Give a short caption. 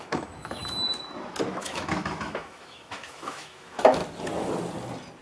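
Footsteps and knocks as someone walks along a parked InterRegio train and steps up through its door into the coach.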